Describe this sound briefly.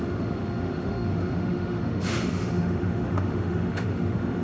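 Steady hum of a stationary Eizan Electric Railway 700-series railcar standing at the platform, its on-board equipment running with several steady tones.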